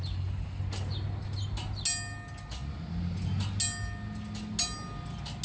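Gong of a vintage peach basket wig-wag crossing signal clanging as its clapper swings: four strikes, the first about one and a half seconds in and the rest roughly a second apart, each ringing on. A low steady hum runs underneath.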